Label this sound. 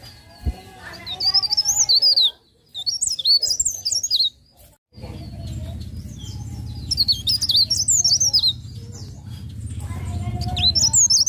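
songbird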